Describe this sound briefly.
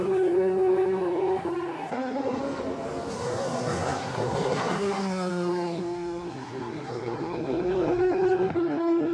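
Race-prepared Ford Escort RS 2000 Mk2 hillclimb car's engine at full throttle, revving hard and shifting up through the gears with quick steps in pitch between rising sweeps. The sound cuts abruptly several times from one pass to the next.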